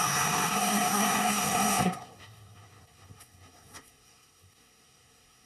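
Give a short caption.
Wood lathe running steadily with a whine of several held tones while a pen blank is buffed with polishing compound on a paper towel.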